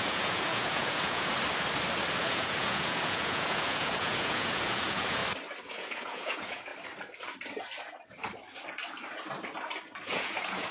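Steady rushing of river water at the bank. About five and a half seconds in it cuts off suddenly, giving way to quieter, uneven splashing and knocks.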